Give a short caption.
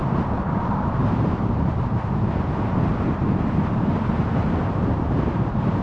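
Car driving at steady speed: an even low rumble of engine and tyre-on-road noise, with no sudden changes.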